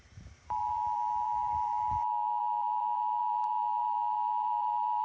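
Emergency Alert System attention signal: a loud, steady two-tone beep starting under a second in. For the first two seconds, low crackling static runs underneath it.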